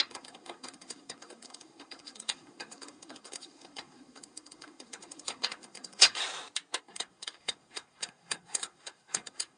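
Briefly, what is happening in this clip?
Small magnetic balls clicking as they snap onto one another while rows are laid into a flat sheet: a quick, irregular run of sharp little clicks.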